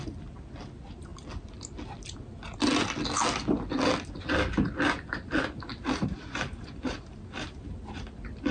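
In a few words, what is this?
chewing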